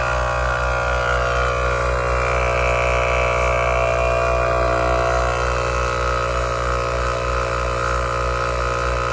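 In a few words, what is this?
air compressor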